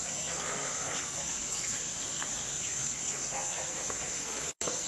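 Outdoor ambience at a lakeside at first light: a steady high-pitched insect chorus, with a run of short falling chirps about twice a second in the middle. The sound drops out for an instant near the end.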